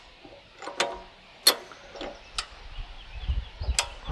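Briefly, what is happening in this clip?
Farm jack being pumped.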